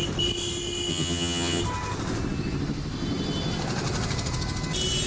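Busy road traffic: engines rumbling close by, with short vehicle horn toots about half a second in and again near the end.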